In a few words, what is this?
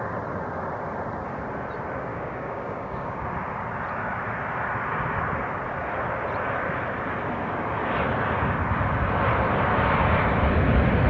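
jet airliner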